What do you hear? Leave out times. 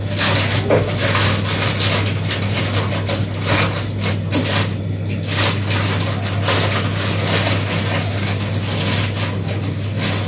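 Clicks, light knocks and rustling from kitchen items and packets being handled.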